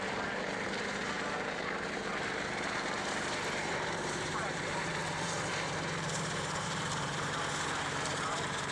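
Boeing AH-64 Apache twin-turbine attack helicopter flying low and slow, its rotors and engines giving a loud, steady drone; the low hum grows stronger in the second half as it comes closer.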